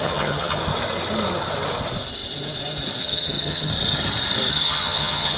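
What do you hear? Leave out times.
16mm-scale live steam locomotive running past at close range, with a rapid, even exhaust beat over a steady hiss of steam.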